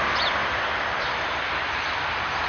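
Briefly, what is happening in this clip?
Outdoor ambience.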